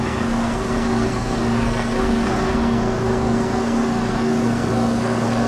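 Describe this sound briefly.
Skis sliding over snow with wind rushing past the microphone, a steady hum running underneath.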